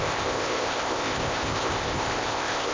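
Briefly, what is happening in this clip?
A steady rush of wind buffeting the microphone over a small weir waterfall pouring into a river pool.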